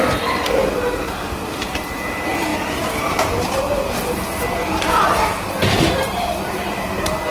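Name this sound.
voices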